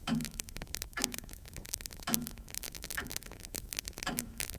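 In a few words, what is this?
clock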